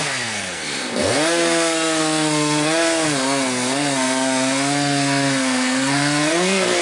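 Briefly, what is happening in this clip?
Echo CS-590 two-stroke chainsaw running at full throttle, cutting through a walnut log.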